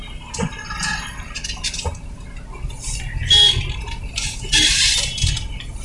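Low rumble of a slow-moving car and the street traffic around it, heard from inside the car, with scattered short sounds over it. The loudest of these comes a little past halfway.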